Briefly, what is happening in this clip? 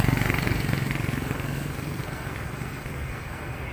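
A motor vehicle driving past close by.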